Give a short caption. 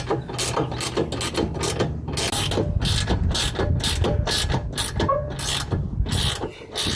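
Ratchet wrench clicking in quick back-and-forth strokes as a bolt on a seat swivel base is turned.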